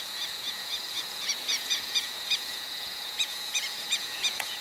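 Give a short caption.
African bush ambience: a steady high insect drone.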